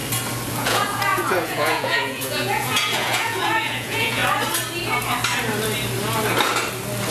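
Busy diner noise: food sizzling on the grill behind the counter, with cutlery and dishes clinking and overlapping voices in the background. A steady low hum runs underneath.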